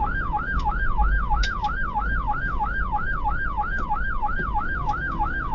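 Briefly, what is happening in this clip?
Fire engine's siren on a fast yelp.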